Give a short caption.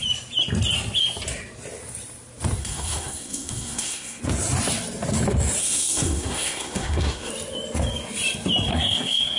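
Ducklings peeping.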